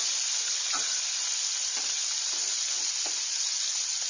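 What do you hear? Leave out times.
Climbing perch (koi fish) frying in hot oil in a kadai: a sizzle. It is broken and quieter.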